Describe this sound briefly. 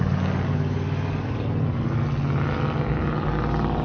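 Pickup truck engines running and revving loudly.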